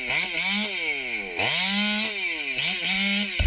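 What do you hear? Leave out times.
Stihl MS 461 two-stroke chainsaw, modified with a reshaped combustion chamber and flow work, revving up and dropping back over and over as it cuts off limbs.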